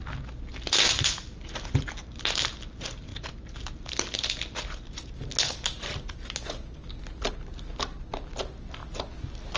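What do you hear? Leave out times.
Liquid-starch slime being kneaded and squeezed by hand, giving a string of small sharp pops and crackles as trapped air bursts.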